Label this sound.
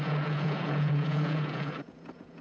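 rumble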